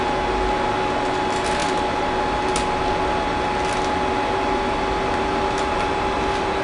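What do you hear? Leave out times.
Creality CR-10S Pro 3D printer's cooling fans running: a steady whirring hiss with a hum at two pitches, and a few faint clicks.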